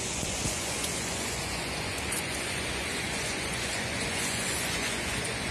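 Steady hiss of water in a wet winter forest, with a few faint ticks scattered through it.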